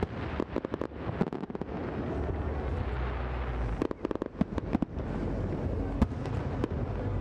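Aerial fireworks shells bursting: clusters of sharp bangs in quick succession over a continuous rolling rumble of reports echoing across the water, with the loudest single bang a little past the middle.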